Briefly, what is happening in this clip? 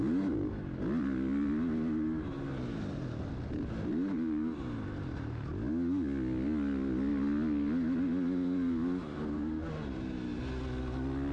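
KTM 450 SX-F's single-cylinder four-stroke engine ridden hard on a motocross track, the revs climbing and dropping again and again as the throttle is opened and closed, heard on board from a helmet-mounted camera.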